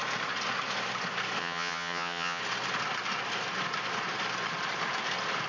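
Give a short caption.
Renault 80-14 tractor pulling a New Holland 285 small square baler: the tractor's diesel engine running steadily under load while the baler's pickup and plunger clatter on without a break.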